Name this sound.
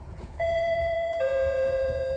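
bus bell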